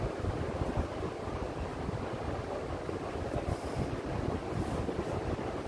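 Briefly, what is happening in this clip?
Steady low rumbling background noise with no speech, with a few faint ticks.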